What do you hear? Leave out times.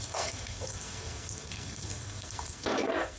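Ghee sizzling in a nonstick frying pan as jaggery melts into it and bubbles, with a silicone spatula stirring and scraping the pan in short repeated strokes over a steady sizzle.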